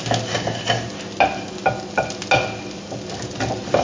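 Wooden spatula stirring basmati rice grains being toasted in ghee in a pot, with a run of light, irregular knocks and scrapes of the spatula against the pot and a faint sizzle underneath.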